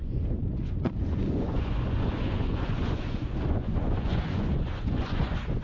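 Wind buffeting the microphone of a camera moving fast downhill on a snowboard, mixed with the board's edges scraping and hissing over groomed snow. A sharp knock about half a second in.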